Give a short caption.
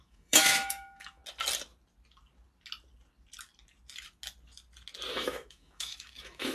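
Close-up chewing of shellfish, with scattered small clicks of metal chopsticks. Four sharp clinks of the chopsticks against a ceramic platter ring briefly.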